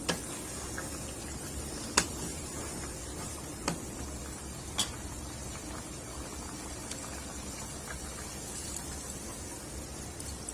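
Pork ribs simmering in a soy braising sauce in a nonstick wok: steady bubbling, with four sharp clicks in the first half. Near the end, a cup of water is poured into the simmering sauce.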